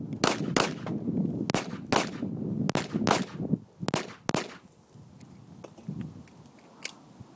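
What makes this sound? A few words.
pistol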